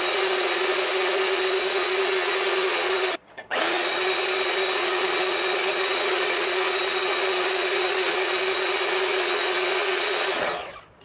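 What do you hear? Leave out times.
Electric hand mixer running at a steady high pitch as its beaters whip eggs in a glass bowl. It runs in three stretches.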